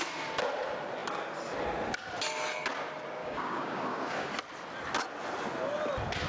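Skateboard wheels rolling on concrete, broken by sharp clacks and slaps of tail pops and landings, with a scraping stretch a bit over one and a half seconds in as a board grinds a metal rail.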